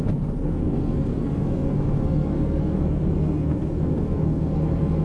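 Steady low drone of a cargo van's engine heard from inside the cab.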